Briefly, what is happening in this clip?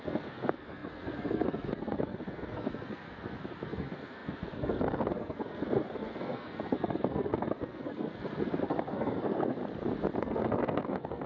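Wind buffeting the microphone: a loud, steady rushing noise that swells and dips in gusts.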